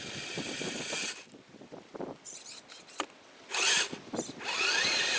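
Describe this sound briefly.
Electric drive motors and gearboxes of a Kyosho Blizzard RC snowcat whining as it drives through snow in stops and starts.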